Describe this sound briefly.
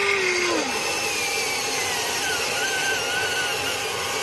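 Huina 1593 RC excavator's small electric motors whining as the arm and bucket dig soil.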